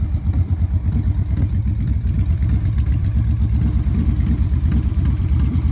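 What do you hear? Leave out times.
2005 Victory Kingpin's V-twin engine idling steadily through its chrome exhaust pipes, an even low note with no revving.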